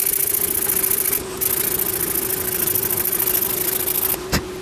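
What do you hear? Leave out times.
A carved wooden spoon being scraped and sanded by hand, with irregular stretches of raspy rubbing strokes on the wood over a faint steady hum.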